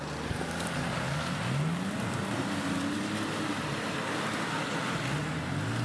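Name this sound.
car engine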